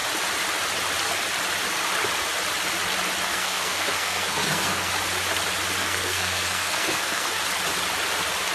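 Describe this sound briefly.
Water from a small waterfall running steadily down a rocky creek bed, a constant rushing.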